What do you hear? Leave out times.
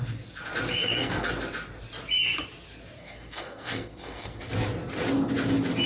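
Gloved hand scrubbing the greasy sheet-metal inside of a gas stove with steel wool, in uneven rubbing strokes with a few short high squeaks.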